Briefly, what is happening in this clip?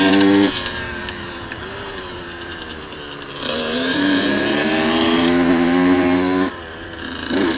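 Dirt bike engine under way, revving up and backing off with the throttle.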